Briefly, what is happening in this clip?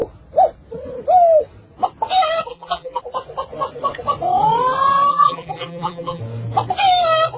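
A man vocally imitating chickens.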